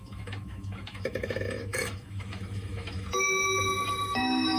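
Wall clock chiming: two long ringing chime notes, the first about three seconds in and the next a second later, over faint ticking, with a brief rattle and click before them.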